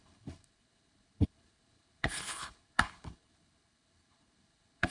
chalk on wooden slate
Gestures on a small blackboard with chalk. No full words, actually numbers from one to five and then some interrogation marks.
Recorded on a MixPre6 with a Samson C01.
blackboard, board, chalk, slate, wooden, writing